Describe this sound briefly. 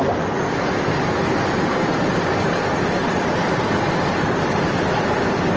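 Steady road and wind noise of a vehicle travelling at speed, an even rushing sound with no break or change.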